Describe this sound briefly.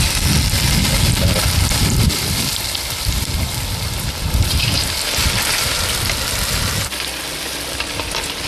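Shallow oil sizzling and crackling as beer-battered horseneck clam pieces fry.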